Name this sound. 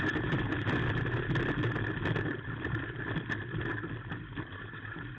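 car engine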